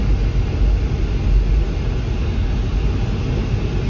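Steady low rumble of a car driving slowly over an unpaved road, engine and tyre noise heard from inside the cabin.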